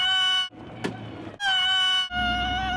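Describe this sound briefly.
A man screaming in long, high held screams with short breaks between them.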